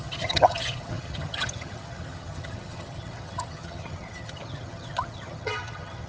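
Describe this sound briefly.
Engine idling with a steady low hum.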